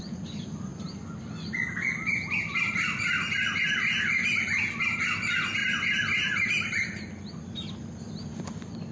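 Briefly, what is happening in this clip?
Birds calling and chattering in garden trees: rapid runs of repeated calls that fall in pitch, in two long bouts.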